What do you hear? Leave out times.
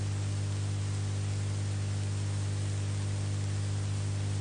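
Steady low electrical hum with hiss, the noise floor of a silent film transfer with no recorded sound.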